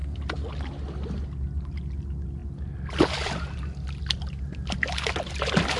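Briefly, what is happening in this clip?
A hooked redfish thrashing at the surface beside the boat.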